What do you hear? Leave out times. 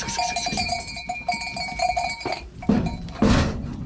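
Goats bleating: goat kids and nanny goats calling to each other.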